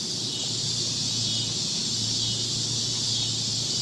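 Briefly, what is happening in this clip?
Steady, unbroken high-pitched drone of cicadas calling.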